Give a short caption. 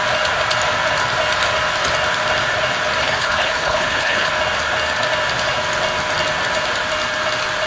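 HO-scale model double-stack container train rolling past: a steady whir with a few steady tones, and light irregular clicking of wheels over the track.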